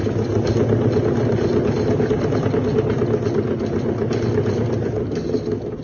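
Large cat exercise wheel rumbling steadily as a kitten runs in it and spins it fast; the rumble fades near the end as the wheel slows.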